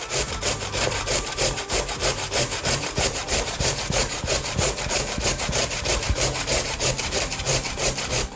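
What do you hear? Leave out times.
A carrot being grated on a metal box grater resting on a wooden chopping board.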